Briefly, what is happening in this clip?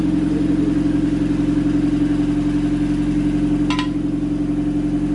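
Turbocharged Honda Civic engine idling steadily.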